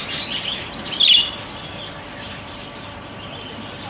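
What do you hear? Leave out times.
Budgerigars chirping.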